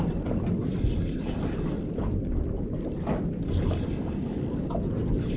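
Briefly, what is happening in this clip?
Spinning reel cranked steadily under load, its gears ticking and grinding as a hooked fish is reeled in on a bent rod.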